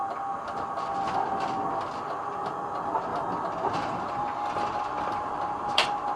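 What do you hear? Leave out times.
Tram rolling slowly, heard from inside the driver's cab.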